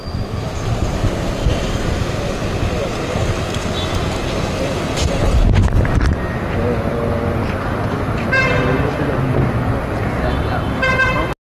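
Street ambience of a crowd talking among themselves over passing traffic, with a louder low rumble about halfway through. A vehicle horn toots twice, once a little past two thirds of the way in and again near the end.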